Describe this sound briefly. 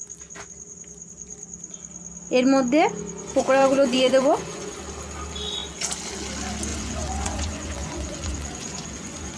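Chicken pakoras deep-frying in hot oil in a metal wok: a low, steady sizzle and bubbling.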